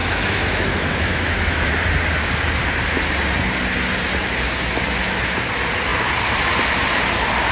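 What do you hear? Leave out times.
Steady outdoor city ambience: a wash of traffic noise with wind on the microphone.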